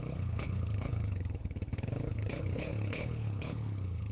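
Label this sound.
motorcycle exhaust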